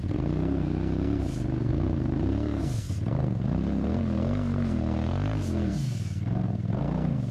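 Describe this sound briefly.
Side-by-side UTV engine revving up and down as the throttle is worked on and off, its pitch rising and falling repeatedly.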